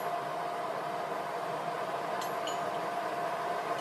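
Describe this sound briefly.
Hand-hammer blows on a red-hot iron hook at the anvil.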